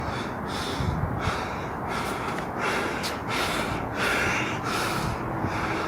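A man breathing hard in quick, hissing breaths, panting after exertion.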